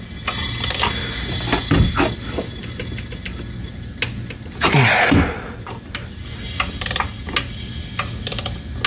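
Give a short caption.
GY6 125cc single-cylinder four-stroke engine being turned over by hand with a socket wrench, valve cover off: clicks and ticks from the wrench and valve train, with a few short bursts of hissing.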